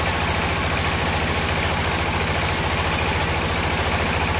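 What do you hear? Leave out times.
Log band sawmill running steadily with a low, even machine hum.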